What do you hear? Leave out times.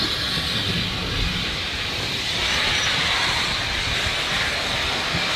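Steam locomotive letting off a steady hiss of steam over a low rumble.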